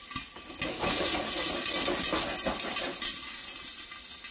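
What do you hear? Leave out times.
Popcorn kernels that were soaked in water sizzling and spattering in hot oil under a glass pot lid, the extra moisture making it sound like frying. Scattered pops land as low thumps rather than high cracks, and the pot and lid knock about as it is shaken on the stove.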